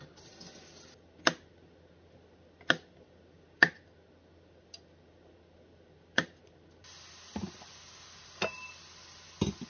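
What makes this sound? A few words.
knife chopping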